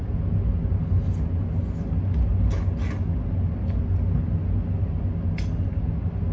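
Crab leg shells being broken apart by hand: a few short, sharp snaps and cracks, spread out over several seconds, over a steady low hum.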